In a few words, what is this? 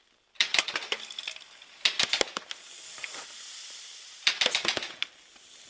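BB gun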